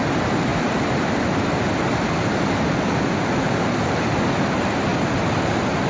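Floodwater pouring through a dam's open spillway gates and churning below them: a loud, steady rushing roar of water.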